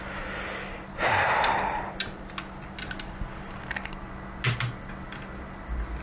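A man exhales audibly about a second in, then a few faint light clicks and taps as a small 1:43 scale model car is handled and set down on the desk near the end.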